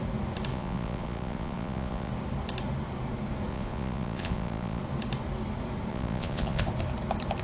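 Computer keyboard and mouse: a few separate clicks spaced a second or two apart, then a quick run of about a dozen keystrokes near the end as a password is typed.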